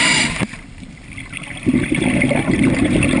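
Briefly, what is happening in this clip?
Scuba diver breathing through a regulator, heard underwater: long bubbling rumbles of exhaled air alternate with short hissing inhalations, four breath cycles in a steady rhythm.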